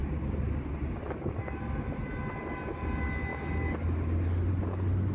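Steady road and engine rumble heard from inside a moving car. A vehicle horn sounds one steady, unbroken tone for about two seconds in the middle.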